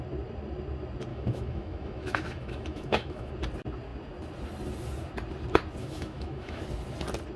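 Sheets of paper stickers and then a plastic bubble mailer being handled on a table: scattered soft rustles and light taps, with a few sharper clicks and a short sliding hiss near the middle.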